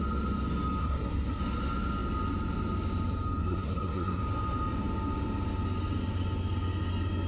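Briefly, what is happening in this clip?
Norfolk Southern freight train passing over a road bridge: the diesel locomotives clear it and open-top wood chip cars roll across, a steady low rumble with a steady high whine over it.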